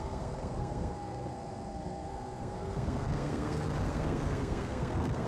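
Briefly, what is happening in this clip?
RC flying wing's motor and propeller whining through heavy wind rush on the onboard microphone in flight.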